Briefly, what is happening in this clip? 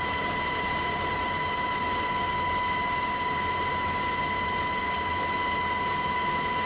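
Steady aircraft engine noise with a constant high whine over a low rumble.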